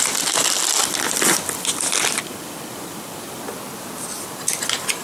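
Small plastic bag crinkling as it is handled, for about two and a half seconds. Then quiet, with a few light clicks near the end.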